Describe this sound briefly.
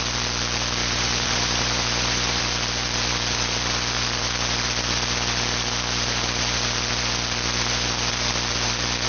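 Steady electrical hiss with a low mains hum and a thin high whine.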